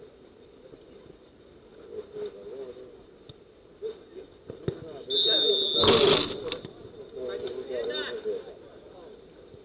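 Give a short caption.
Players' voices shouting and calling across an outdoor football pitch during play.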